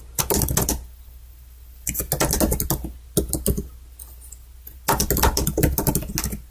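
Computer keyboard typing in three short runs of keystrokes, with silent pauses of about a second between them.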